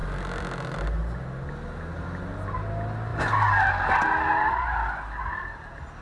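A car's engine revving hard, then tyres squealing in a loud skid for about two seconds from just past the middle.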